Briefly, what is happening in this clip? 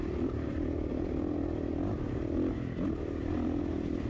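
KTM 450 XC dirt bike's single-cylinder four-stroke engine running under way on a dirt trail, its note shifting several times with throttle and gear changes.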